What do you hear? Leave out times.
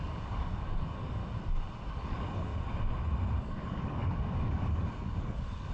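Wind buffeting the camera microphone over small waves washing and splashing in shallow water.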